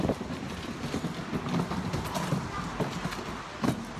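Handling noise from a handheld camera carried while walking: irregular knocks and rubbing over a steady rushing background noise.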